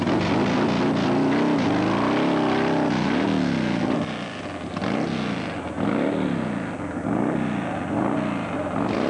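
Drag-racing motorcycle engine running at raised revs, then blipped over and over, the pitch rising and falling about once a second.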